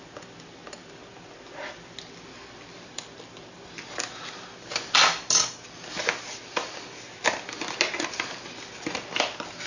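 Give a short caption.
Cardboard box being slit open with a folding pocket knife and handled on a stone countertop.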